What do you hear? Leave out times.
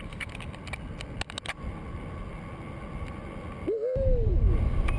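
Fat-tire bike rolling across beach sand, a steady noise of the tyres with many small clicks and rattles from the bike.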